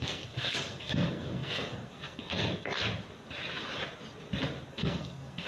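Wooden spoon beating thick cupcake batter in a plastic bowl: irregular scraping, with a few soft knocks of the spoon against the bowl.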